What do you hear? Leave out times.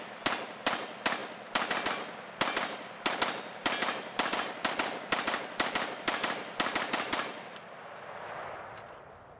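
A 7.62x39 stamped-receiver AK-47 underfolder fired shot after shot through a full magazine, about thirty loud sharp reports.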